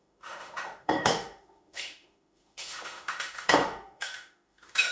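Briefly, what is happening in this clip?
Raw eggs being tapped on the rim of a porcelain bowl and cracked open: a string of sharp knocks and clinks, some with a short ceramic ring, with eggs clinking together as more are taken from the egg bowl.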